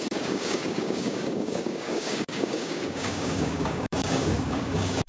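A steam locomotive running at speed, heard from its cab with heavy wind buffeting the microphone; a deeper rumble comes in about halfway through, and the sound drops out for an instant a few times.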